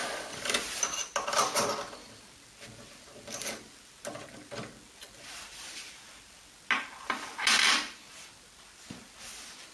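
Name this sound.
lathe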